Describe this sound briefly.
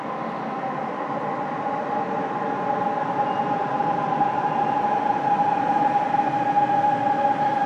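Metro Bilbao UT 500 electric train running in from the tunnel and slowing along the platform: a rumble that grows steadily louder.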